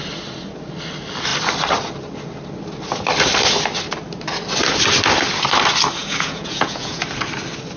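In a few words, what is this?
paper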